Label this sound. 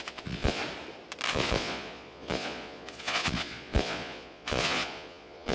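fireworks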